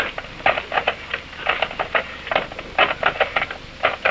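Rotary telephone being dialled: a run of faint, quick clicks, several a second and unevenly spaced, as the dial is turned and spins back for each digit.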